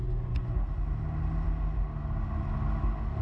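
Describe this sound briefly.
Personal watercraft running at speed on open water: its engine drone under rushing water and wind.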